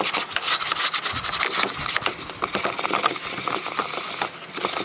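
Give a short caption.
Small detailing brush scrubbing wet, soapy paint and the plastic inside a truck's fuel filler door: a continuous scratchy brushing made of many quick strokes.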